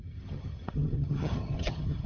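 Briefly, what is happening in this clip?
Wind buffeting the microphone as a low rumble.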